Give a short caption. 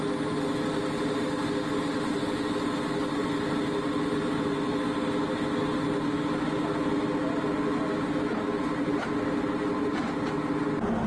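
Factory machinery running with a steady, even hum made of several held low tones.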